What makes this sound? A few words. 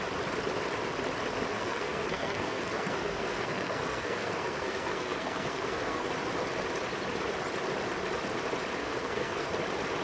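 stream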